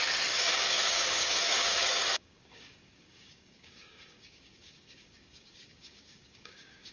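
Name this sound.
lathe sanding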